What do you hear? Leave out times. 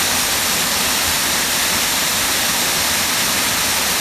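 Waterfall pouring down a rock face into a pool: a steady, even rushing hiss that never changes in level.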